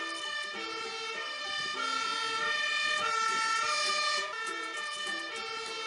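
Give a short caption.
Fire engine's two-tone siren sounding continuously, its pitch stepping back and forth between two notes, from a Magirus aerial-ladder fire truck pulling away with its blue lights on.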